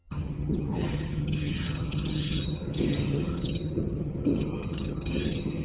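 Spinning reel ticking and rasping in short spells, several times, as a hooked giant freshwater prawn pulls on the bent rod.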